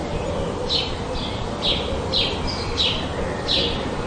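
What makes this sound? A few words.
animal chirp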